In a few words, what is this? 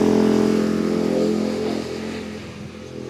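motorcycle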